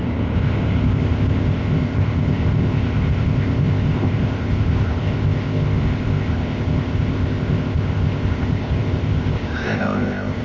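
Steady low electrical hum of a small appliance or fan running, unchanging throughout.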